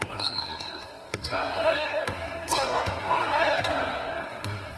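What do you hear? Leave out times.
Sounds of a basketball game echoing in a large, near-empty arena: players' voices calling out, a basketball bouncing on the hardwood court, and short high squeaks of sneakers.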